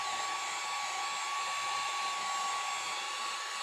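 Heat gun blowing on its low setting: a steady rush of hot air with a steady whine running through it.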